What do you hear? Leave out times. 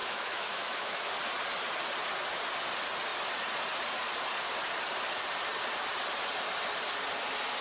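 Kubota ER470 four-row combine harvester running as it cuts and threshes standing rice: a loud, steady mechanical noise.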